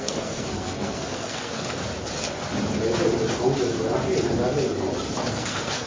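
Paper ballot slips rustling and being shuffled by hand over a background murmur of voices. A low wavering pitched sound joins in about halfway through.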